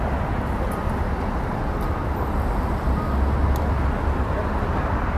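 Steady city traffic noise at a busy intersection, with cars driving through, and a few faint clicks.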